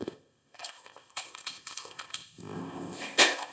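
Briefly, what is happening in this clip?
Snap-on plastic lid of a gochujang tub being prised open.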